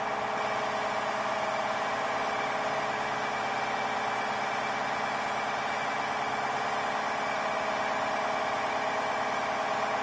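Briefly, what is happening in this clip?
Drive of a laboratory wood-densification press running with a steady, many-toned mechanical hum as the press closes and loads a wood specimen in compression.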